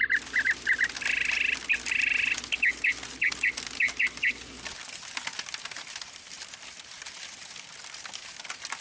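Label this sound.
bird, fire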